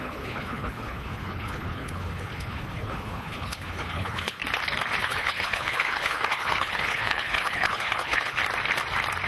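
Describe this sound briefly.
Audience applauding.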